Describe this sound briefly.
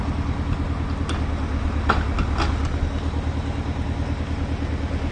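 An engine running steadily at a low, even idle, with a few sharp taps and knocks scattered through it.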